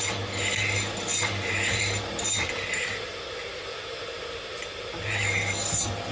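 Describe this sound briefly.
Miele WS 5405 front-loading washing machine tumbling its drum with a steady motor hum, while hard parts of the load clink and click against the drum.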